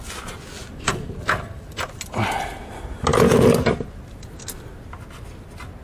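A socket wrench loosening a car's oil-pan drain bolt: a few sharp clicks and knocks of metal tools, with a louder, longer noise about three seconds in.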